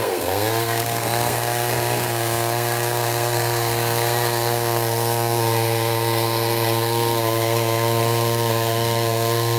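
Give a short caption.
Stihl MS 382 two-stroke chainsaw running at high revs while cutting through a log, a steady high engine note.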